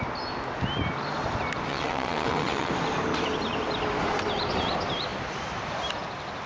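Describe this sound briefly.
A songbird singing, repeating short chirping phrases over a steady background hiss, ending in a quick run of short notes. A few soft thuds of footsteps and handling.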